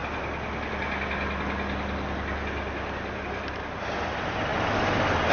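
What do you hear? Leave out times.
A running engine makes a steady low hum and rumble.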